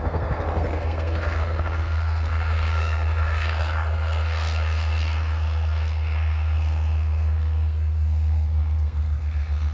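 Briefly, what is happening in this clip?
Small helicopter flying low.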